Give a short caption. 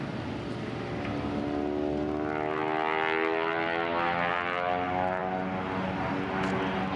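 Radial engine and propeller of an aerobatic biplane droning overhead, its pitch sliding down and back up as the plane manoeuvres and changes power and distance.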